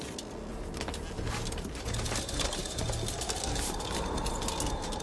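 Low rumble of a storm building, swelling a little after the first second, with faint scattered creaks and a thin rising whine in the second half.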